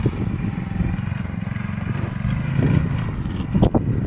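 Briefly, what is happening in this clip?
Mini bike's 10 hp Tecumseh HM100 single-cylinder engine running under throttle off-road, its pitch rising and falling as the rider goes, with a few sharp knocks.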